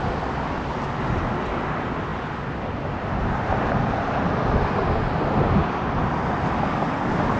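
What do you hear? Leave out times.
Airliner jet engines: an Airbus A320-family jet on final approach and touchdown, a steady rumble.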